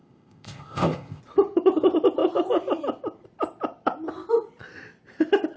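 A person laughing in quick, repeated bursts, starting about one and a half seconds in, pausing briefly near five seconds, then laughing again.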